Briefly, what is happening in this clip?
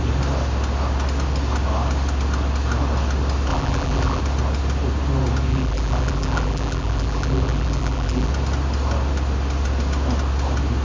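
Electrodynamic vibration shaker running a random vibration test: a steady noisy hum over a strong low drone, with scattered light ticks.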